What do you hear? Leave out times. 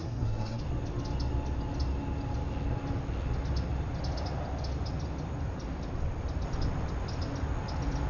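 Steady low rumble of distant vehicles, with a rapid run of short, high-pitched ticks over it.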